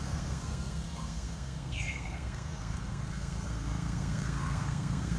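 A single falling, whistled bird call about two seconds in, over a steady low rumble.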